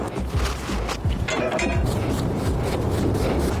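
Footsteps on grass and the rustle and knock of coaxial cables being handled.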